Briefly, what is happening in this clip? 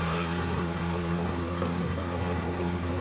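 Kubota BX23S compact tractor's three-cylinder diesel engine running steadily, driving its front-mounted snowblower, heard from inside the tractor's cab.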